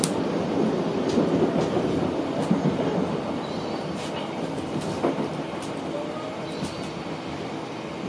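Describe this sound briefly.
Regional express train running on the rails, heard from inside the carriage: a steady rumble with scattered clicks from the wheels.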